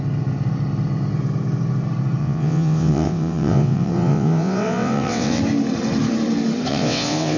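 Two drag cars' engines running steadily at the start line, then revving up about two and a half seconds in and accelerating hard off the line, their pitch rising and falling.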